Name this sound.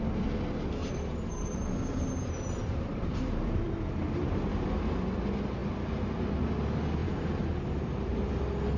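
bus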